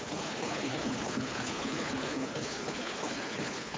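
Many members of parliament thumping their wooden desks in applause, a loud, dense, rhythmic clatter of knocks.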